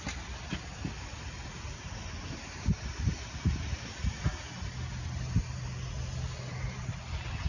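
Steam hissing from a Clayton and Shuttleworth stationary steam engine with its cylinder drain valves and main steam valve open, as it is got ready to start. A few dull knocks sound through it, the loudest about three seconds in, and a low hum comes in about halfway.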